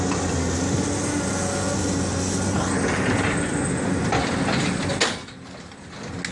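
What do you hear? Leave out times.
Diesel engine of a Caterpillar 328D hydraulic excavator running steadily while its grapple tears into a building, with wood and debris crunching and cracking.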